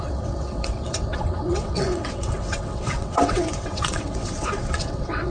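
Chopsticks tapping and scraping in stainless steel bowls, with one sharp, ringing clink of metal on metal a little under three and a half seconds in, the loudest sound. Chickens cluck faintly in the background.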